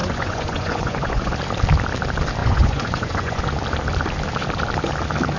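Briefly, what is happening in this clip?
Fish curry bubbling at a steady simmer in a metal kadai, a dense run of small popping bubbles.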